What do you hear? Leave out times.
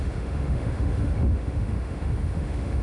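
Wind rumbling on the microphone over the steady engine noise of a motorbike riding along a lane.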